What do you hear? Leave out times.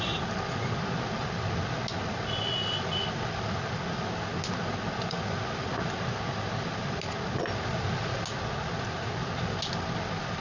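Scattered sharp clicks and taps of plastic and metal parts as a Samsung Galaxy J2 2018 smartphone is opened up and its board handled, over a steady background hum. A few brief high double chirps sound at intervals.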